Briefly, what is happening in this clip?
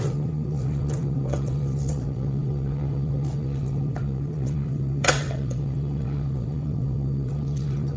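Plastic set square and pen handled on a drafting board while drawing a line: light clicks and scrapes.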